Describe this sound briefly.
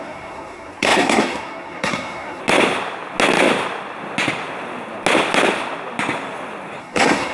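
Prevot JW4000 firework compact (cake battery) firing its shots in sequence.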